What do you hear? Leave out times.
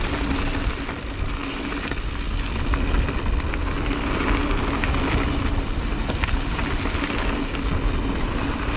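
2021 Santa Cruz 5010 mountain bike riding a dirt trail: steady wind on the microphone and tyre rumble, with a steady hum and frequent knocks and rattles from the bike over bumps.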